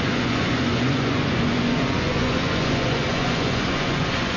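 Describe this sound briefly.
Double-decker bus engines running as the buses move in and out of the stands, with tyre noise from the wet road.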